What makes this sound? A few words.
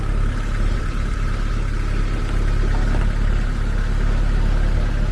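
skid steer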